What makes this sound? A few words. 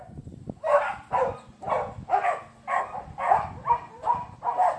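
dog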